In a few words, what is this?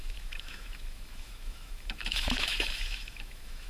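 fish splash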